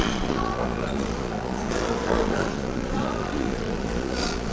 Subway station Rathaus
Sony PCM D50
Germany, 5 December 2013, 13:00